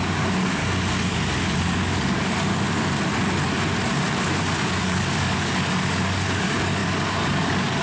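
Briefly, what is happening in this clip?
Kubota DC-70 rice combine harvester's diesel engine running steadily under load while it cuts and threshes standing rice, a continuous low hum over the rush of the machinery.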